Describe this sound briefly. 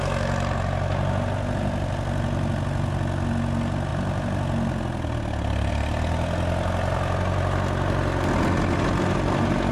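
1947 Case VAC tractor's four-cylinder engine running steadily as the tractor drives, long-dormant and now running well.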